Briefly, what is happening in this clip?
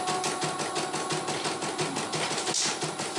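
CNY E900 computerized embroidery machine stitching a design: a rapid, even needle clatter with a wavering motor whine underneath as the hoop is moved. A few sharp clicks stand out.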